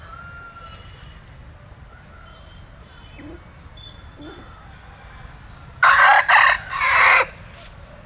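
Long-tailed Jawa Aseel rooster crowing once, loud and about a second and a half long, broken into three parts, about two-thirds of the way in.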